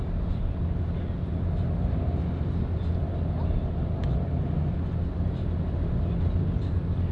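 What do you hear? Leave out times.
Engines idling in a steady low rumble, with a few faint clicks.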